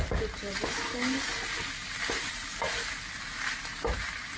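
Boiled beef tripe and onions sizzling in oil in a frying pan while a wooden spoon stirs them, knocking against the pan several times, loudest near the start and about four seconds in.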